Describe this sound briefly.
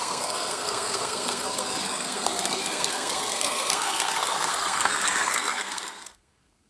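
Bachmann N scale Percy model locomotive running along the track, its small electric motor and wheels whirring steadily and growing louder as it nears.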